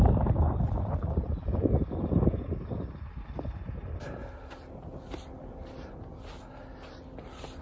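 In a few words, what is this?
wind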